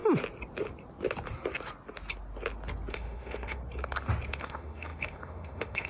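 Close-up chewing and crunching of a small chocolate sweet coated in crunchy sugar sprinkles, with many small crisp crunches. A short falling vocal 'mm' comes about half a second in.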